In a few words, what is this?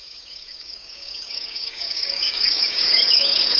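insects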